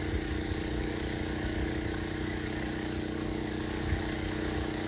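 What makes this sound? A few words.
drone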